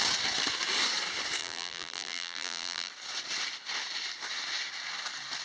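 Wide hunting skis sliding over a hard, icy snow crust, a dense crackling and scraping.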